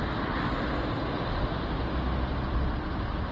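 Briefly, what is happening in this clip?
Steady road traffic noise: car engines running at stopped lanes and vehicles driving across a junction, with no breaks.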